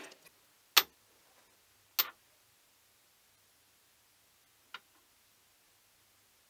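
Machined metal plates being handled and set against each other on a bench vise: sharp metallic clacks, the loudest about a second in, another just after two seconds, and a fainter one about five seconds in.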